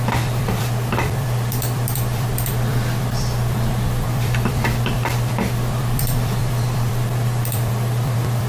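Computer mouse and keyboard clicking while browsing, about a dozen irregular single clicks, over a faint steady low hum.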